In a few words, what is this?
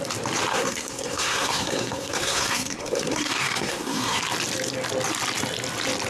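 meat mixing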